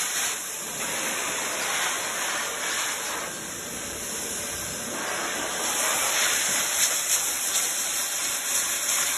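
Pet force dryer blowing a steady rushing hiss of air through its hose and nozzle into a wet dog's curly coat, blasting the water out after the bath. Its strength wavers slightly.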